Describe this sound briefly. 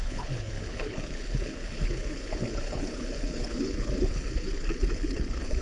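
Muffled low rumble and water noise picked up by an underwater camera, with occasional sharp knocks.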